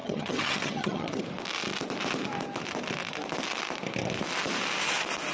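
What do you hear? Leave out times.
Fireworks display.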